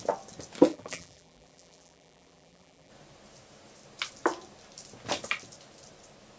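Cat at play: a few soft knocks and taps from its paws and whatever it bats on the floor, in two bunches, about half a second in and again around four and a half seconds in.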